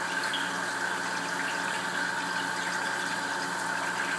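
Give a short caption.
Reef aquarium's pumps and water circulation running: a steady hum with a wash of moving water, unchanging throughout.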